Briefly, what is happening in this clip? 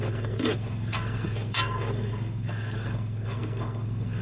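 A few light clicks and knocks from handling the battery and meter, over a steady low hum.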